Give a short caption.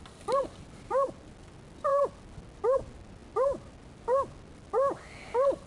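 Walker coonhound barking at a tree in a steady rhythm.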